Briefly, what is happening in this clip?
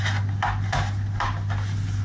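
Screwdriver working screws out of the plastic base of a Dell Latitude CPi laptop: light scraping and handling noise.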